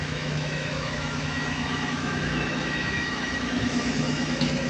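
Steady drone of running machinery: a low hum with a thin, high whine held above it.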